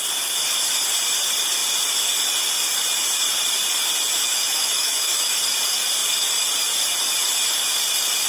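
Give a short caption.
Steady chorus of night insects such as crickets, a continuous high buzzing hiss.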